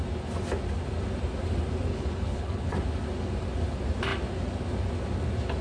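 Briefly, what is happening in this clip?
Kitchen knife cutting Korean radish into strips on a wooden cutting board.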